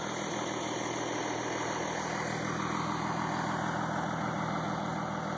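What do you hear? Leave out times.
A truck engine idling steadily.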